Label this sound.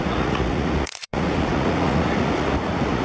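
ocean surf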